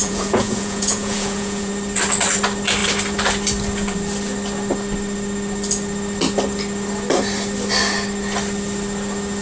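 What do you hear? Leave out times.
A steady low hum with a scattered handful of light clicks and taps.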